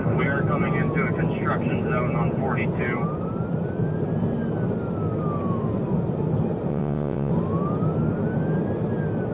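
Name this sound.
police siren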